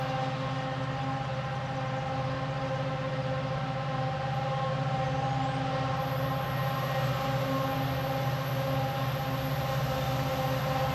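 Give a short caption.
Pair of Indiana Railroad SD9043MAC diesel-electric locomotives, with EMD 16-710 two-stroke V16 engines, working at the head of an approaching loaded coke train: a steady low engine rumble growing slowly louder, with steady higher tones held above it.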